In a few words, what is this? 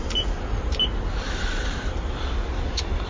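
intercom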